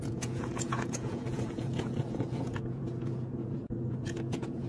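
Hand-cranked rotary drum cheese grater shredding a block of cheese: faint, irregular scraping and clicking of the cheese against the turning drum, over a low steady hum.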